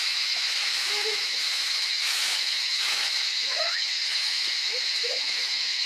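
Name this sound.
hiss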